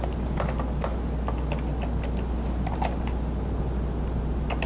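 Computer keyboard being typed on slowly: scattered, irregular key clicks, over a low steady hum.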